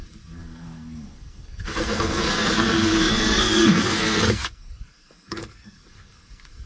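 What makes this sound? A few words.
cordless drill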